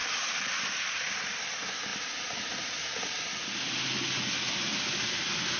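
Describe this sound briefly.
N-gauge model electric trains running on plastic track, a steady rattling hiss of small wheels and motors on the rails.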